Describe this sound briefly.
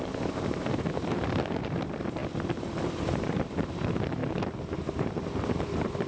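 Motor of a small flat-bottomed aluminium boat running steadily under way, with wind on the microphone.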